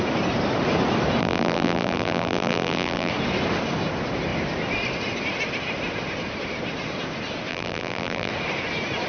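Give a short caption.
Continuous rushing, clattering noise of a seabird feeding frenzy: a mass of brown pelicans and other seabirds plunge-diving and splashing on a school of anchovies, over waves washing on rocks.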